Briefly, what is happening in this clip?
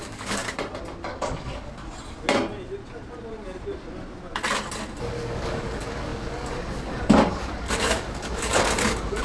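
Scattered metal clanks and clicks of a steel rotisserie spit knocking against a stainless steel sink as whole raw chickens are pushed onto it.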